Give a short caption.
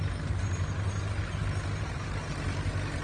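OM crawler tractors' diesel engines running steadily under load while pulling a disc plow through the soil.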